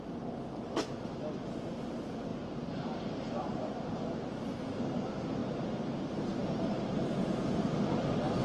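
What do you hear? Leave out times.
Locomotive-hauled passenger train pulling into the station.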